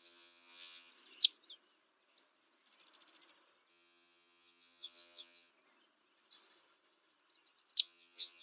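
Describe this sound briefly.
Sedge wren singing.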